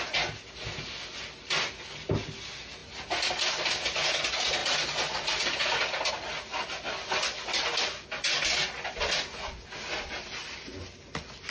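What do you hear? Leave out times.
Sushi rice being mixed with a plastic rice paddle in a plastic container.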